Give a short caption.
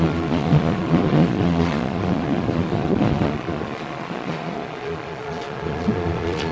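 Busan Metro Line 2 subway car running, heard from inside the carriage: wheels rumbling on the track with a faint steady whine and a few sharp clicks.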